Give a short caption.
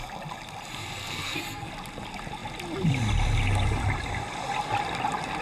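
Underwater ambience heard through a camera housing.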